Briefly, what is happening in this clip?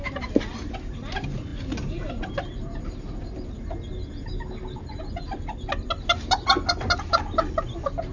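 Serama bantam chickens calling.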